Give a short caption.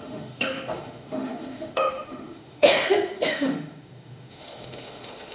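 Metal ladle stirring and scraping inside an aluminium pot of simmering chickpea curry, with liquid sloshing and short knocks against the pot.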